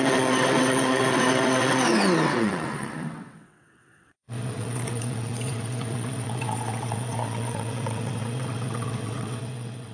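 LadyShip electric blender motor running while blending dates and milk, then switched off and winding down over about a second and a half. After a short silence, a steady low hum as the drink is poured from the blender's tap into a glass, fading out near the end.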